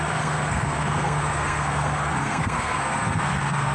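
Steady road-traffic noise, with a low, even engine hum running underneath.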